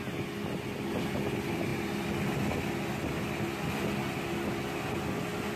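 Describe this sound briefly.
Boat's outboard motor running steadily at cruising speed, with the rush of the wake and wind over the boat.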